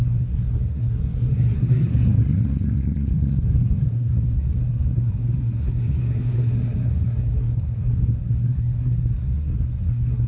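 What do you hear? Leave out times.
Low, steady rumble of a 1941 Chevy's engine and road noise, heard from a camera mounted on the car's side.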